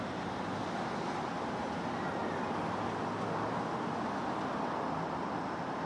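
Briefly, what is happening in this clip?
Steady road traffic noise from city streets, a continuous even rumble with no single vehicle standing out.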